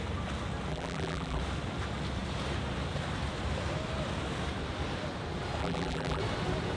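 A center-console boat with four outboard engines running past at cruising speed, its wake and hull wash hissing steadily, with wind buffeting the microphone.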